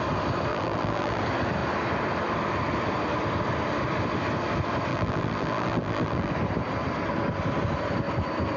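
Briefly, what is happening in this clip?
Sur-Ron X electric dirt bike riding on pavement: a steady rush of wind and tyre noise under a whine of several tones.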